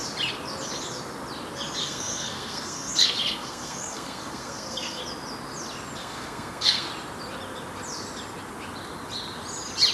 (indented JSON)
{
  "title": "Contención Island Day 55 outer northeast - Walking to the sounds of Contención Island Day 55 Sunday February 28th",
  "date": "2021-02-28 07:28:00",
  "description": "The Poplars Roseworth Avenue The Grove Moor Road North St Nicholas Avenue Rectory Grove Church Road Church Lane\nSparrow chatter\nacross small front gardens\nbehind low walls\nCars parked\non the south side of the lane\na lone walker passes by\nLost mortar below roof tiles\na sparrow flies to the hole",
  "latitude": "55.01",
  "longitude": "-1.61",
  "altitude": "57",
  "timezone": "Europe/London"
}